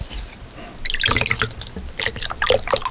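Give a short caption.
Hands washed under a running tap over a plastic basin: irregular water splashes and drips, and wet hands rubbing and sloshing in the water, close-miked.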